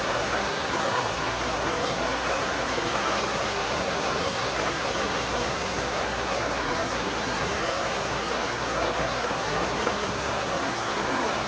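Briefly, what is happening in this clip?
Tunnel car wash running: a steady rush of water spray and spinning cloth brushes, with a faint steady hum underneath.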